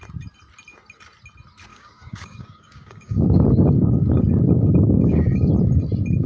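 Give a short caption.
A herd of goats with a few short bleats, over a steady high-pitched insect buzz.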